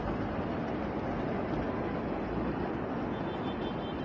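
Loud, steady roar of noise in the aftermath of the Beirut port explosion's blast, with no distinct bangs.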